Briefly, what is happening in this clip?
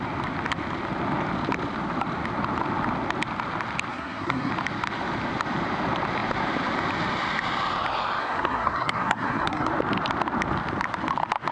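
Steady rush of wind and heavy rain on the microphone of a camera carried by a cyclist riding in a downpour, with many sharp little clicks throughout.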